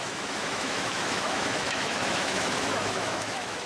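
Heavy rain pouring down steadily, an even hiss of rain on the wet road that swells a little in the middle.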